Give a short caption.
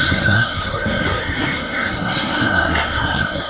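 Nitro-engined RC helicopter in flight: a high engine whine that rises and falls in pitch as it manoeuvres.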